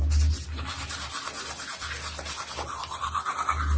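Manual toothbrush scrubbing teeth: faint, quick back-and-forth brushing strokes.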